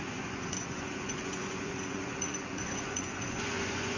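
Bus engine running with a steady hum, under road and rumble noise heard from inside the moving bus.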